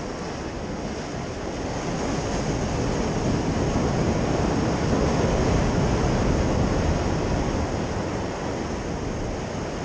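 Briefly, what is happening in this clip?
Sea surf breaking and washing over shore rocks.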